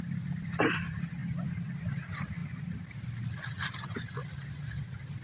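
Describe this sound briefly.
Steady high-pitched insect chorus, with a few scattered sharp knocks of a bolo knife cutting eel on a wooden chopping block.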